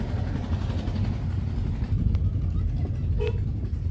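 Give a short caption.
Steady low rumble of a car's engine and tyres heard from inside the cabin while driving slowly on a dirt road.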